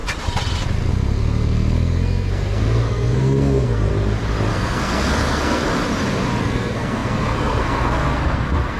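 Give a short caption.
Street traffic.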